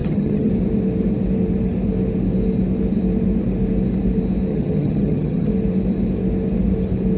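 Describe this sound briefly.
Jet airliner taxiing, heard from inside the cabin: a steady drone from the engines at low taxi power.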